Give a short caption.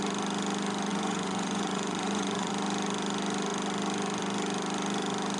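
Film projector running with a steady mechanical hum, a constant low drone that does not change.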